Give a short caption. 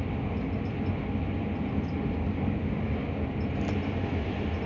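Keisei Skyliner express train running at speed, heard from inside the passenger cabin: a steady rumble of the ride with a faint constant tone running through it.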